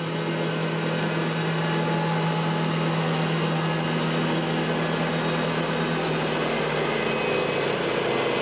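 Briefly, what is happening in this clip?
Trackless MT7 tractor running with its hydraulic boom flail mower spinning and chopping roadside brush and grass.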